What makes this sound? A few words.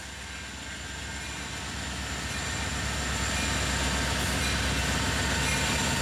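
locomotive horn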